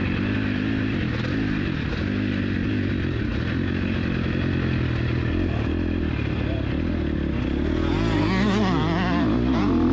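KTM 250 SX-F four-stroke single-cylinder motocross engine running under throttle. Its pitch rises and falls quickly and repeatedly from about eight seconds in as the throttle is worked.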